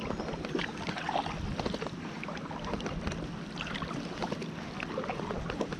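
Kayak paddle strokes: the blades dipping and pulling through calm river water with small irregular splashes and drips, over light wind on the microphone.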